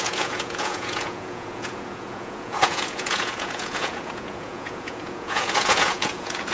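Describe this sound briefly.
Irregular bursts of crinkling and rustling from a plastic zip-top bag and aluminium foil as seasoned chicken drumsticks are taken out of the bag and laid into a foil-lined pan, about seven bursts spread through the stretch. A faint steady hum runs underneath.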